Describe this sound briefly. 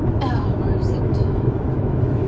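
Steady road and engine noise inside the cabin of a car moving at highway speed, with a few brief knocks and bits of low talk between the occupants.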